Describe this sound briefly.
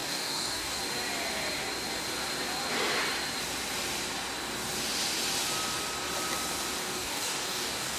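Profile knife grinder running while the knives on a cutterhead are ground against its wheel: a steady machine hum and hiss.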